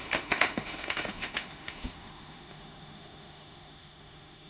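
Freshly caught fish flapping and a mesh keep-net rustling as the catch is tipped into a plastic basin: a quick run of slaps and rustles over the first second and a half, then it goes quieter.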